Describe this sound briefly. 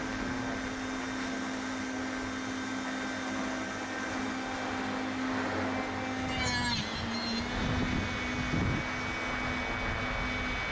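Drone propellers and motors hovering, a steady hum with a whine of several pitches, while the DeLeaves sampling tool's saw cuts a branch tip.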